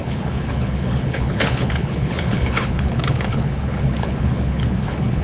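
Scattered light clicks and rustles from hands handling an IDE ribbon cable and its plastic connector at a hard drive in a desktop tower case, over a steady low hum.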